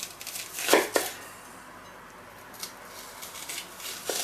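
Kitchen knife slicing an onion into fairly thick rings on a wooden cutting board. The blade knocks on the board in short strokes: two close together about a second in, a faint one later, and a few more near the end.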